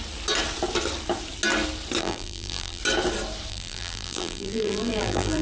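Metal spatula stirring chicken frying in oil in a stainless steel pot, with a steady sizzle and several sharp clacks of the spatula against the pan.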